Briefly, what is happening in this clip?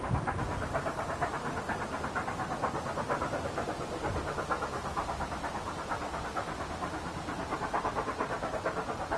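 Distant steam locomotive 3801 working hard, its exhaust beats coming fast and steady.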